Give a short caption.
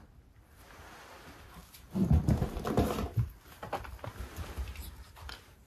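Dry straw and a shredded woven straw mat rustling and crackling as pet rabbits move about in it.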